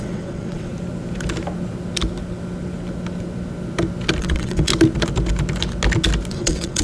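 Typing on a computer keyboard: scattered keystrokes, a few at first and then a faster run in the second half, over a faint steady hum.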